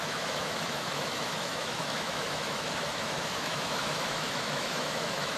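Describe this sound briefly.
Clear mountain stream babbling and rushing steadily.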